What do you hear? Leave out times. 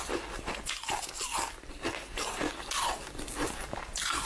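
A person biting into and chewing a block of frozen, dyed ice with a grainy texture: dense, irregular crunching and crackling, with a few louder bites.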